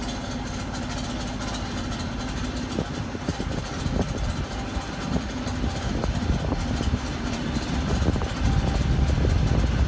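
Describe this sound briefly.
ET2 electric multiple unit gathering speed.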